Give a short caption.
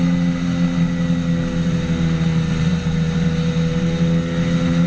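Flying boat's engine and pusher propeller droning steadily in cruise flight.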